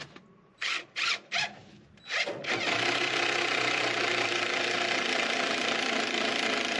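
Cordless drill working at the bottom plate of a wooden wall frame: a few short trigger bursts, then one steady run of about four and a half seconds that stops sharply.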